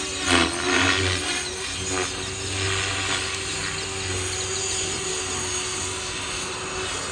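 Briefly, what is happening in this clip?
Radio-controlled aerobatic airplane flying overhead, its motor whine rising and falling in pitch with the throttle, with people's voices in the background.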